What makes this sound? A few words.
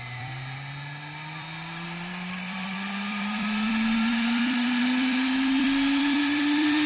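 spindle motor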